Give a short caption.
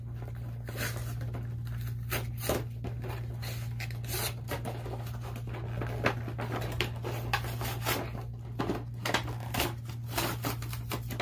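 Toy packaging being torn open by hand, with irregular tearing, crinkling and snapping noises throughout, over a steady low hum.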